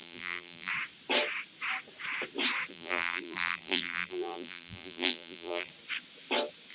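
Airbrush spraying: a steady hiss of air, with short rhythmic bursts about twice a second over it.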